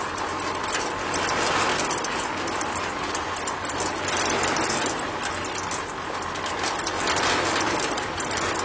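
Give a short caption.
Miniature concrete mixer running.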